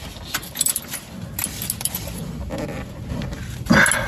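A small cut-down ratchet and socket clinking and clicking in irregular bursts as the new coolant temperature sensor is threaded into the cylinder head and snugged down on its crush washer, with a louder metallic clatter near the end.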